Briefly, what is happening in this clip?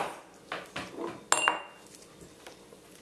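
Small glass jars clinking against each other and on a wooden tabletop as they are handled, with water poured from one jar into the other.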